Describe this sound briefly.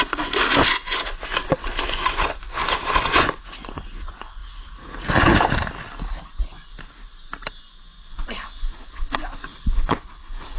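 Tomato foliage rustling and pruning shears clicking as tomato vines are trimmed, with several sharp snips and louder bursts of leaf rustle. Behind it, a steady insect chorus drones.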